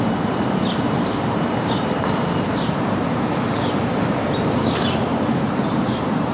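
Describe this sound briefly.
SD40-2 diesel-electric locomotive's EMD 16-cylinder two-stroke 645 engine idling steadily.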